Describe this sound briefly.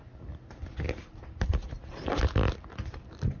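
Paper being fed into a Toshiba BW-3112 Japanese typewriter: paper rustling against the platen, with a handful of sharp mechanical clacks from the paper release and feed mechanism spread irregularly through.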